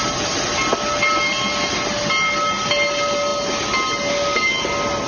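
Steady hiss of steam, as from a steam locomotive, with several held tones over it that start and stop at different times.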